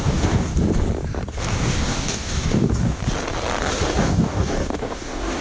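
Wind buffeting a helmet-mounted action-camera microphone as a skier glides down a snowy trail, with the skis sliding over the snow. A man's voice begins right at the end.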